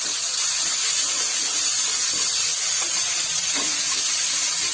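Peas, carrots, paneer, potato and peanuts sizzling in hot oil in a kadhai as they are mixed: a steady frying hiss with a few light knocks.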